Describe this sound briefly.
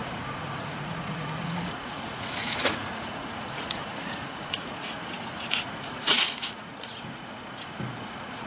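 Ferro rod struck against fatwood shavings to throw sparks and light them.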